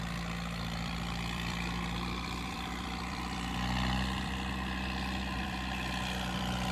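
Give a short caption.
Farm tractor's diesel engine running steadily as the tractor pulls a loaded trailer past.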